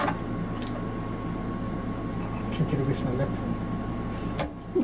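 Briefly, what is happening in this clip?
Scattered metal clicks and knocks as locking pliers are fitted onto the pump shaft of a Craftsman air compressor, over a steady low hum.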